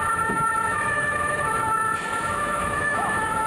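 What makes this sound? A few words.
siren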